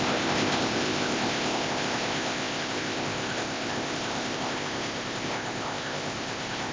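Muddy flash-flood torrent rushing steadily across a wadi road.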